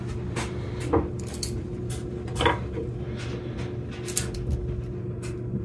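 Light, scattered metallic clicks and clinks as a lathe spindle and its thrust bearing are handled and the spindle is slid through the headstock, with a few slightly sharper knocks among them.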